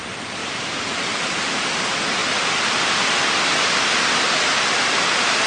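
Ocean surf breaking along the beach: a steady rushing wash of waves that grows gradually louder.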